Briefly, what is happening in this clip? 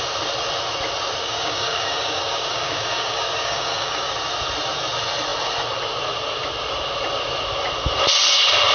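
Vertical band sawmill running steadily with its blade spinning free.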